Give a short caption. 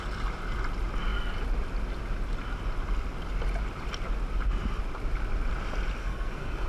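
Steady rush and lapping of river current around a whitewater kayak being paddled, with occasional paddle-blade splashes and knocks.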